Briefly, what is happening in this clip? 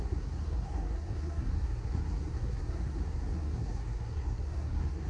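Piston engine and propeller of a single-engine light aircraft running steadily, heard from inside the cockpit as a loud, even drone.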